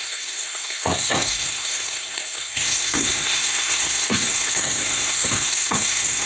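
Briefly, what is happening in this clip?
Sliced red onions sizzling in hot vegetable oil in a frying pan, with a wooden spatula tapping and scraping the pan as they are stirred.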